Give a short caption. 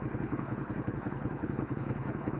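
A vehicle's engine idling steadily with a constant low hum while the vehicle sits stopped.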